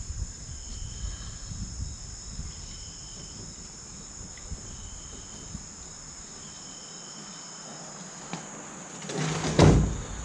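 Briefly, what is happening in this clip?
Clicks and knocks of a car's fuel tank and its fuel pump module lines being handled on concrete.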